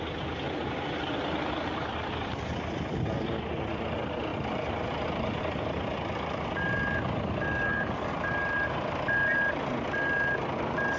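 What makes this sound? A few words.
reversing alarm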